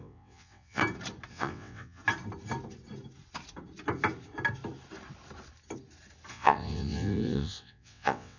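Scattered metallic clicks, knocks and scraping as an oil filter housing is worked loose by hand and pulled out from under a Ford 4.6 V8. A short voice sound comes about six and a half seconds in.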